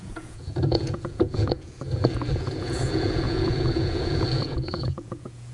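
A podium being moved across the floor: a low rumble with repeated knocks and bumps for about four seconds, with a thin high squeal over the middle of it.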